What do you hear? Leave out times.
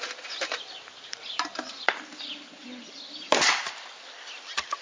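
Axe chopping firewood.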